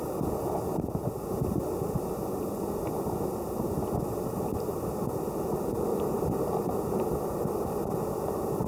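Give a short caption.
Muffled underwater ambience of a shallow tidepool.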